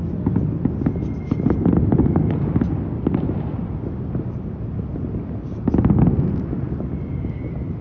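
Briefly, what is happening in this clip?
Fireworks going off across a city, heard from afar: a continuous low rumble full of crackling pops.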